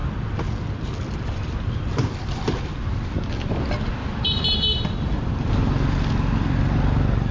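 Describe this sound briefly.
Steady rumble of street traffic.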